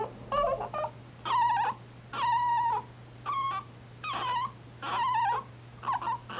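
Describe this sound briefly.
Papillon dog squeaking: a string of high-pitched whimpers.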